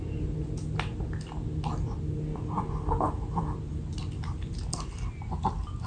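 A small dog eating diced raw vegetables from a bowl: faint, irregular chewing and crunching, over a low steady hum.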